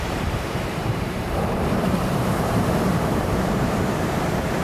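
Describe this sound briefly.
Ocean surf breaking and washing up a sandy beach, swelling and easing as each wave comes in.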